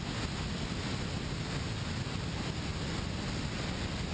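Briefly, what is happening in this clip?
Steady, loud rush of airflow over a wing-mounted camera on a glider in flight: wind buffeting the microphone, strongest in the low rumble and unchanging throughout.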